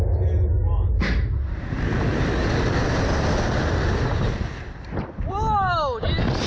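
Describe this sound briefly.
Low steady machine hum of the Slingshot reverse-bungee ride while the capsule waits.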